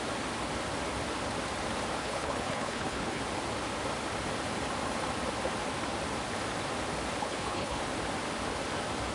Stream sound, Waterfall
Zoom H2n MS+ XY
Jiaoxi Township, 白石腳路199號, 7 December 2016